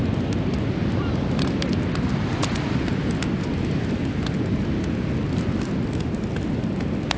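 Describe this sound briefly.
Small wood campfire crackling with sharp, irregular pops over a steady outdoor hiss.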